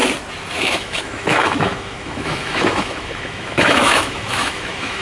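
Cardboard box flaps being opened and handled: a few short, irregular scraping rustles, the loudest about four seconds in.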